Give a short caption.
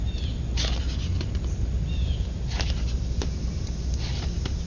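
Insects droning steadily at a high pitch, with occasional sharp knocks and clicks of small plastic nursery pots being handled and a spoon scooping potting soil.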